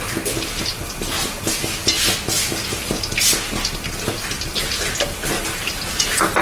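Raw peanuts frying in a little oil in a wok over low heat, with light scattered crackling and ticking. A short, much louder clatter comes near the end.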